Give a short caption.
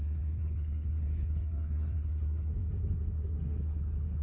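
Steady low rumble inside a 2007 Chevy Silverado 1500's cab: the engine idling and the freshly replaced blower motor pushing air out of the dashboard defrost vents, a sign that the blower now works.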